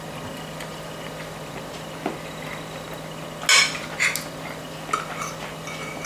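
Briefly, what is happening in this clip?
A metal fork clinking and scraping against a ceramic bowl.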